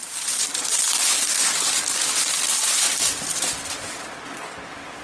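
Clear plastic cover crinkling as it is pulled off a cardboard parcel box, loudest for the first three seconds, then dying down to light handling of the box.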